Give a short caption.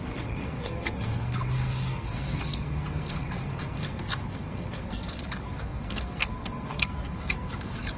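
A person biting into and chewing crispy-skinned fried chicken, with scattered small crackles and clicks.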